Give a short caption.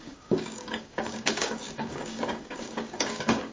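Ratchet wrench clicking in several quick runs as lock nuts on a sawmill track-wheel bracket are tightened, with metal parts knocking in between.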